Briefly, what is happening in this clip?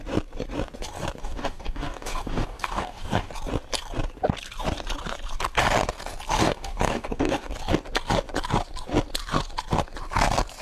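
Freezer frost being bitten and chewed.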